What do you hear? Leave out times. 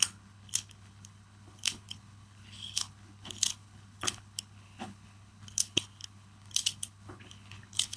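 Small knife cutting small pieces off a fresh green chili pepper held in the hand, a string of crisp, irregular cuts.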